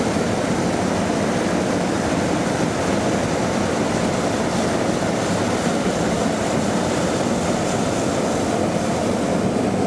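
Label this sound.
balloon burner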